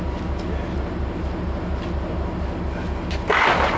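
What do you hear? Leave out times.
Wooden boards handled beside a steam locomotive.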